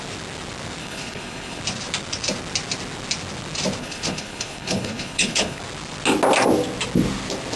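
Light metal clicks and rattles as a bow-press limb clamp is loosened and handled on a compound bow, becoming louder clanks and rattles in the last few seconds as the clamp frame is lifted off.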